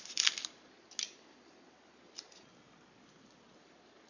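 Kitchen scissors snipping through a crisp lettuce leaf: a quick run of crunchy snips in the first second, then two single sharp clicks.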